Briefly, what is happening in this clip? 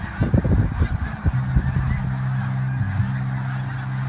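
A massive flock of snow geese, tens of thousands of birds, honking all at once in one dense, unbroken din.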